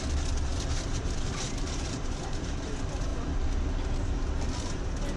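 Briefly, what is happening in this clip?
Yurikamome automated guideway train running, a steady low rumble of its rubber tyres on the concrete guideway with frequent rattles and clicks.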